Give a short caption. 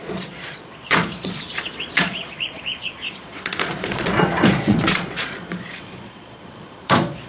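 Fillet knife and hands working a bass fillet on butcher paper over a wooden table: a few sharp knocks.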